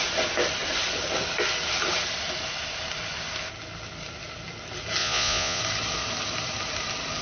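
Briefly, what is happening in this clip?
Onions and chopped tomato sizzling as they fry in an earthenware clay pot, stirred with a wooden spatula that scrapes and taps against the pot's clay sides and bottom.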